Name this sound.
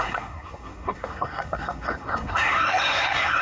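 rooster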